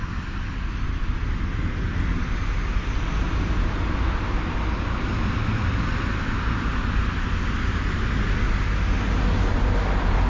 Kintai, Lithuania, stadium
Midday near main street of Kintai
Klaipėdos apskritis, Lietuva